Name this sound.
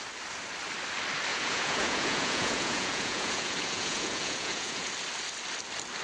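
water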